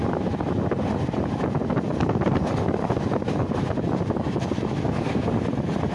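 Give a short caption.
Passenger train running at speed, heard at an open carriage window: a steady rumble of the wheels on the track mixed with wind buffeting the microphone.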